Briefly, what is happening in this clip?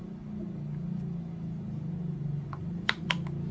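Sharp plastic clicks from an e-scooter thumb throttle's trigger and housing being handled.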